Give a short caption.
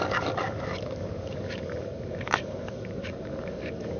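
Campfire crackling: irregular snaps and pops over a steady background hiss.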